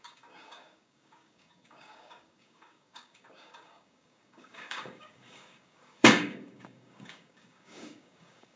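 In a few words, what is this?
breathing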